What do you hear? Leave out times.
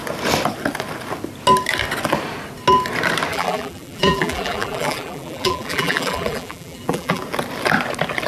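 A spoon stirring flour-and-milk batter in a glass mixing bowl: soft wet scraping, with several clinks of the spoon against the glass that ring briefly.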